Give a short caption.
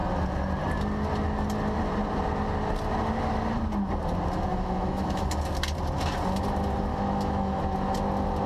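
Rally car engine heard from inside the cabin, running hard under load. Its note falls and climbs again several times as the driver lifts and reaccelerates. Gravel crunches and stones clatter against the car's underside throughout.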